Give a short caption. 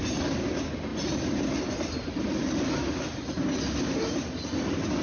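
Freight train cars, mostly covered hoppers, rolling past close by: a steady, loud rumble of steel wheels on rail.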